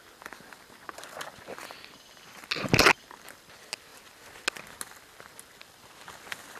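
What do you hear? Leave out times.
Footsteps pushing through dense forest undergrowth, with leaves rustling and twigs snapping at irregular intervals.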